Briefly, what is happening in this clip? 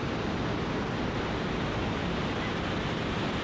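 Steady rush of a fast-flowing river running high, a continuous even noise.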